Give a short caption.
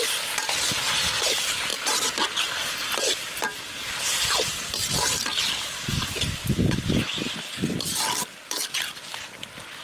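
Tomatoes and onions sizzling in hot oil in an iron kadai while a perforated steel skimmer stirs them, scraping and clinking against the pan.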